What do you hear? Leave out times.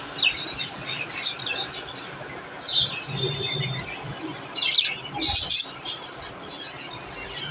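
Budgerigars chirping and chattering.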